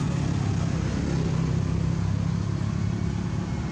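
Steady low rumble of a running engine, with a hiss over it.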